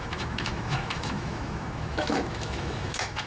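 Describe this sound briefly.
Hand ratchet clicking in short, uneven runs as the hold-down bolt of a new ignition coil is tightened on a 2009 Ford Focus engine.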